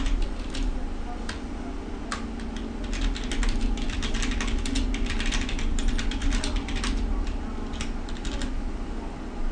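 Typing on a computer keyboard: irregular key clicks in quick clusters that stop shortly before the end, over a low steady hum.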